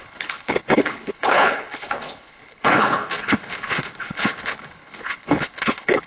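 Small objects on a tabletop knocked and rattled by a peregrine × saker hybrid falcon at play: two loud knocks about one and a half and three seconds in, with lighter clicks and taps before and after.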